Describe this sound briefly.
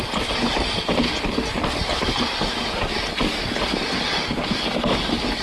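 Mountain bike riding down a dirt forest trail: tyres rolling over dirt, roots and leaves, with a steady stream of rattles and knocks from the bike over the bumps.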